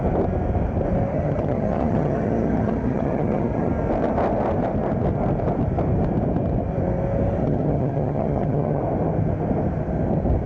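Kawasaki Z900's 948 cc inline-four engine running under way, its pitch climbing a few times as the bike accelerates, with wind rushing over the microphone.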